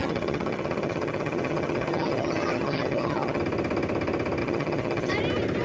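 Powertrac Euro 50 tractor's diesel engine idling steadily close by, with a fast, even pulse.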